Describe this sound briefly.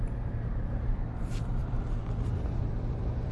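A moving vehicle's engine running steadily at speed, with wind on the microphone.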